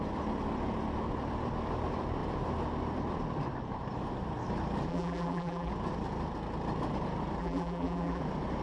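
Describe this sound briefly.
Go-kart engine running continuously under the onboard camera as the kart laps, its pitch rising and falling a little with throttle through the corners.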